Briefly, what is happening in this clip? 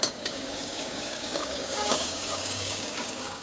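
An egg sizzling as it fries in hot oil in a steel wok, with a metal ladle scraping and clicking against the pan.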